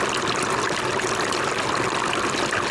Soundscapes > Nature
Snow melt streamlet entering beaver pond, Beaver Flats Recreation Area, west of Bragg Creek Alberta. April 4, 2025. 1150 MDT.
Recorded April 4, 2025 1150 MDT at Beaver Flats Ponds west of Bragg Creek Alberta. Small snow melt trickle entering beaver pond. 15° C, sunny, low winds. Recorded with Rode NTG5 supercardoid shotgun microphone in Movo blimp on pole, deadcat wind protection. Mono. Low cut 100 Hz, normalization, content cuts, and fades in/out in Izotope RX10. Thankyou!
gurgle, stream, brook, babbling, trickle